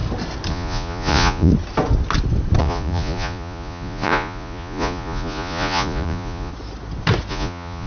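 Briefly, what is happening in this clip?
Ambiano egg cooker being unpacked from its cardboard box: cardboard flaps scraping, and the cooker's stainless base, clear plastic lid and plastic trays knocked and set down on a wooden table in an irregular string of knocks and scrapes.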